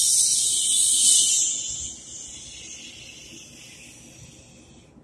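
A loud, steady high hiss for a toy spaceship blasting off. It starts suddenly, holds for about two seconds, then fades away over the next three.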